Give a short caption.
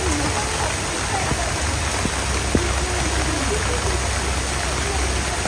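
Heavy downpour of rain, a steady even hiss, with a few sharp taps here and there.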